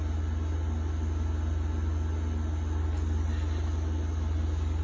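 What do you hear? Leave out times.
Pen-style rotary tattoo machine running with a steady, unbroken low hum.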